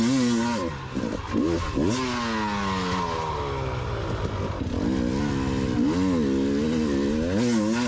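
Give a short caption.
Enduro dirt bike engines revving hard up and down under load in loose sand, their pitch sweeping up and falling back again and again.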